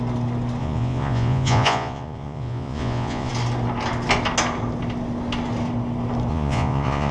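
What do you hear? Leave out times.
Electric garage door opener running as a sectional garage door rolls up its tracks: a steady motor hum with rattling and several sharp clanks from the panels and rollers.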